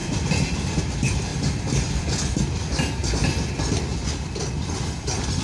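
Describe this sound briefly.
Freight train's covered boxcars rolling past, wheels clicking over the rail joints over a low rumble, slowly fading as the train moves on.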